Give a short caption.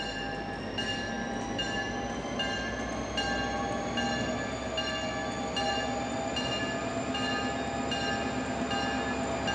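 EMD GP40PH-2 diesel locomotive and its train rolling slowly through a curve, with long high squealing tones that slowly rise and fall over the engine's running rumble.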